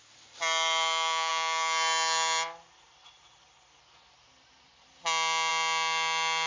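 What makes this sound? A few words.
train horn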